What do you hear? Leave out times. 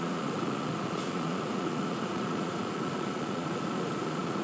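NJ Transit ALP-46A electric locomotive standing at the platform with its cooling blowers running: a steady rush of air with a constant high whine on top.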